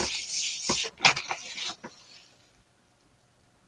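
Paper print being peeled off a tacky gel printing plate: a brief crackly rasp in the first second, then a few soft clicks and ticks, and then nothing for the last two seconds.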